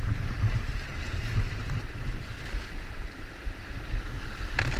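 Flooded river water rushing and splashing around an inflatable kayak, over a steady low rumble on the boat-mounted microphone. The splashing grows louder about four and a half seconds in.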